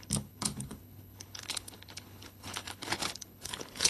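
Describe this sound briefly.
Plastic crinkling and rustling with light, irregular clicks and taps as a pair of acrylic hoop earrings and their plastic number tag are picked up and put into a small bag.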